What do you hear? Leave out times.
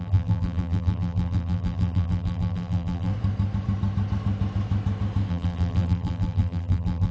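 Royal Enfield Bullet Machismo's single-cylinder four-stroke engine idling, a steady, even beat of exhaust pulses from the chrome silencer.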